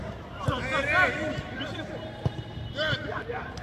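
Footballers shouting short calls to one another, with two sharp thuds of a football being kicked, once under a second in and again past halfway.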